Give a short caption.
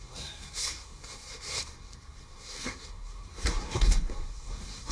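Hand tools and cans being rummaged through and handled.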